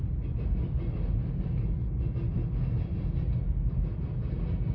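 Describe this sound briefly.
Empty covered hopper cars of a freight grain train rolling past: a steady low rumble of steel wheels on the rails.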